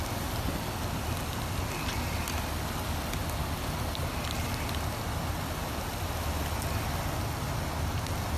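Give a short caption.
Steady low rumble of wind buffeting the microphone outdoors, swelling and easing a little, with a few faint clicks.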